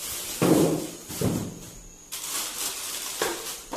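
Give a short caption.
Plastic sheet wrapping rustling and crinkling in irregular swishes as a flat-screen LED TV is pulled out of it and its foam packing, with a few light handling knocks.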